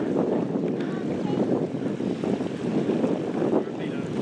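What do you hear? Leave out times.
Steady wind rushing on the microphone over the wash of gentle surf along a rocky shore.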